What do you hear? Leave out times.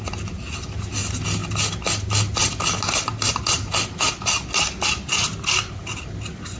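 Metal screw base of an LED bulb being twisted by hand into a lamp socket.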